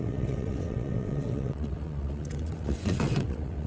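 Steady low hum of refrigerated store cases. About three seconds in there is a brief rustling knock as items are handled.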